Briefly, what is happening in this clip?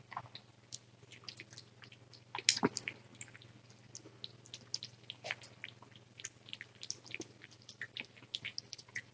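Tiny kitten suckling from a feeding bottle.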